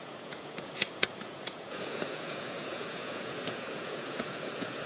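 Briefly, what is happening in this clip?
Machete blade chopping into a green wooden pole.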